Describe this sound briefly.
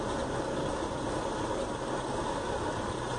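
Cessna 172's piston engine and propeller heard inside the cockpit, a steady drone with rushing air noise.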